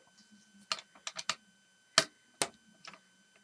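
A run of light, sharp clicks and taps from handling something. Four or five come in quick succession about a second in, then a few single ones, the loudest just after the two-second mark.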